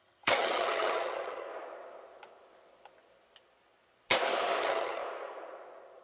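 Colt Match Target M4A3 semi-automatic rifle fired twice, two single shots about four seconds apart, each followed by a long echo that dies away over about two seconds.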